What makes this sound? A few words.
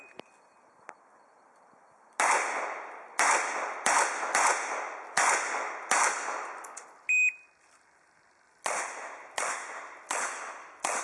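gunshots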